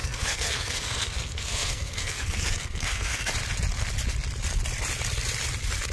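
Aluminium foil and paper crinkling and rustling as hands fold them around a fish, in irregular crackles throughout, over a constant low rumble.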